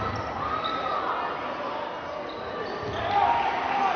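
Basketball bouncing on a hardwood gym court, a few thuds, under players' and spectators' shouts and voices in the gymnasium, with a louder shout near the end.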